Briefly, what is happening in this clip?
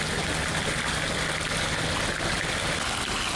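Heavy rain falling steadily, a dense hiss of rain and running water.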